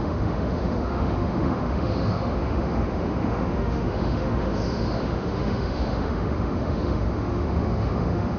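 Small songbirds calling: a few short high chirps spaced a second or more apart, and about halfway through one longer whistle that drops in pitch and then wavers, over a steady low background rumble.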